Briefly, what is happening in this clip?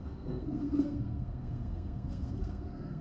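Tram running along its rails, heard from inside: a steady low rumble of wheels and running gear with a faint steady high whine.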